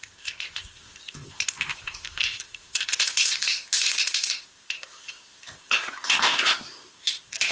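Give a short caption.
Small hard plastic dollhouse furniture pieces clicking and clattering as they are handled and set down.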